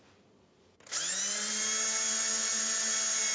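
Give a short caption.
AEG 18 V cordless drill-driver fixing a perforated metal bracket to a plasterboard panel, after a few faint handling clicks.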